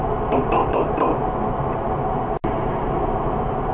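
Four quick light taps and clinks against a glass beaker in the first second and a half, as a dried cake of black electrode powder is knocked and broken up over it. After that only faint, steady low background noise.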